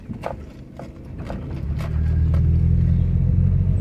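A few light clicks and knocks, then from about halfway a steady low rumble of a car driving slowly, heard from inside the cabin, growing louder.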